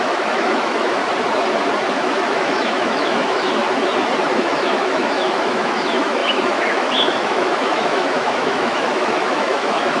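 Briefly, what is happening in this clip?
Steady rushing of running water.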